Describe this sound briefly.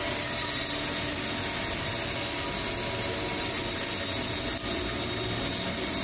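Steady hum of workshop machinery running.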